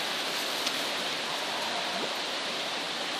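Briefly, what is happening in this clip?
Steady rush and splash of moving water.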